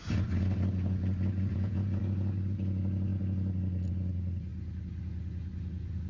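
Cold start of a 6.0-litre LS V8 with a 242 camshaft and headers, heard from inside the cab: it fires up just under half a second in and runs at a fast idle, which drops back a little about four and a half seconds in.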